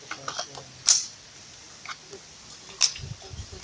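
Saiga-MK03 carbine being handled to make ready: sharp metal clacks, one about a second in and another about two seconds later, with lighter clicks around them.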